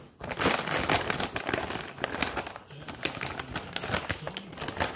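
Close-up eating sounds: chewing and sucking on chicken feet, heard as a dense run of clicks and crackles.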